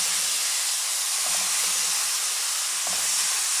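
Hot sugar syrup hitting a pan of semolina toasted golden in butter, hissing steadily as the water flashes into steam against the hot pan.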